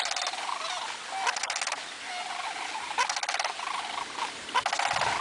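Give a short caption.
A flock of sandhill cranes calling.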